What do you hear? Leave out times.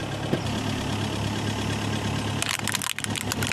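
Car engine idling with a steady low hum while a tyre rolls over plastic toys on asphalt, crushing them in about half a dozen bursts of cracking and crunching snaps.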